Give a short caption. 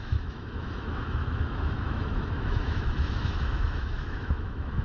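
Wind rushing over the microphone of a skier's camera on a downhill run, a steady heavy rumble, with the continuous hiss of skis sliding on packed, groomed snow.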